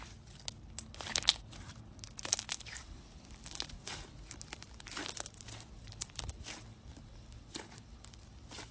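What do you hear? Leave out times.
Slime being stretched, folded and squeezed between the fingers, giving irregular crackling pops and small tearing sounds as it pulls apart.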